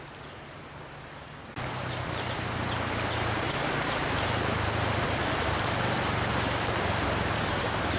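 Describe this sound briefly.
Wood campfire burning: a steady hiss with sharp pops and crackles scattered through.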